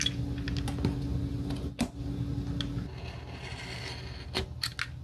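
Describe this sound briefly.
Utility knife scoring a thin black soling sheet along a steel ruler.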